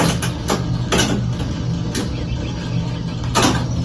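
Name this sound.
arcade game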